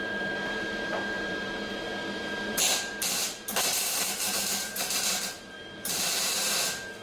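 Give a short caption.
MIG welder tack- and stitch-welding the new sheet-steel door skin to the door's upper window frame.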